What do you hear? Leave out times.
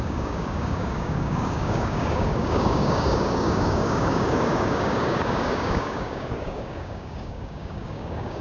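Ocean surf rushing on a sandy beach, mixed with wind buffeting the microphone.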